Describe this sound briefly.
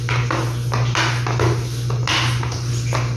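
Rolling pin rolling out bread dough on a stone countertop.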